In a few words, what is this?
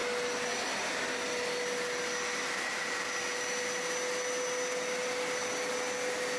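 carpet cleaner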